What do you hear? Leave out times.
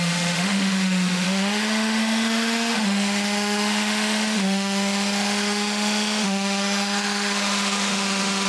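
BMW S 1000 RR inline-four sportbike engine running hard on a rolling-road dynamometer during end-of-line testing.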